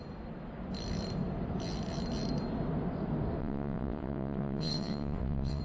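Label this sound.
traffic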